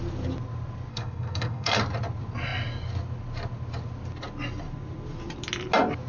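Small metal clicks and knocks of cable lugs and terminal hardware being handled and fitted onto the terminal posts of an electrical box, with two louder clacks, one about two seconds in and one near the end. A steady low hum runs underneath.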